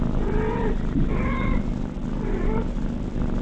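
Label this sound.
cat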